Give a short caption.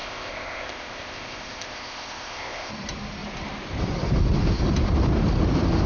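Boeing 747's jet engines running at low power as it taxis, a steady low hum.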